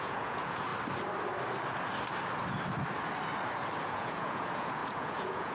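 Footsteps of a person and a dog walking on a leaf-littered woodland path: a steady rustle with a few light ticks.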